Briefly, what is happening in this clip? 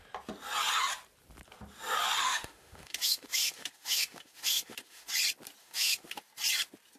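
A Stanley No. 55 combination plane cutting an ogee profile along a board's edge, its iron shaving the wood in repeated passes. A few longer strokes come first.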